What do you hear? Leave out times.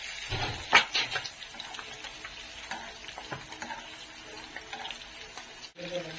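Eggs frying in oil in a nonstick pan with a faint steady sizzle.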